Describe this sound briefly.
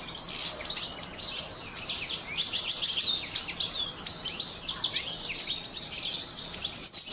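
A chorus of small songbirds chirping and twittering without a break.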